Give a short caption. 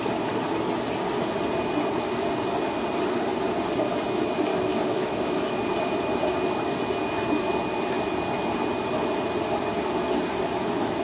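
Steady, unbroken rushing hum of aquarium filtration and water flow, with a faint thin high tone over it.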